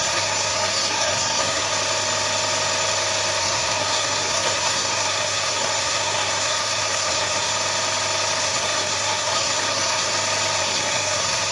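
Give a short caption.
Maximat metal lathe running steadily under power, its motor and headstock giving a constant hum with several steady whining tones over a hiss, while a light facing skim is taken on a small metal part.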